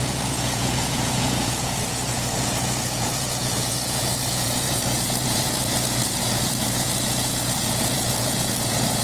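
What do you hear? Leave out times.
A Sopwith Pup's 80 hp Le Rhône rotary engine running on the ground. Its sound swells and eases a little as the pilot works the fuel and air mixture controls, since a rotary has no throttle as such.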